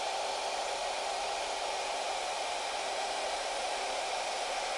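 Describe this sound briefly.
Shaper Origin handheld CNC router running with its dust extraction: a steady rushing hiss with no clear pitch, holding the same level throughout while the router works through a cut pass.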